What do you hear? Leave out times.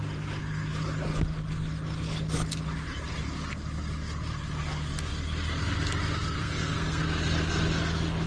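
An engine running steadily.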